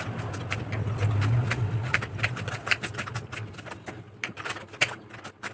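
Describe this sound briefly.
Kitchen knife chopping onion and tomato on a wooden cutting board: irregular sharp taps over a steady low hum.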